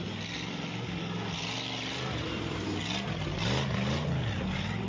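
Off-road 4x4's engine revving up and down several times, its pitch rising and falling as it works over rough dirt.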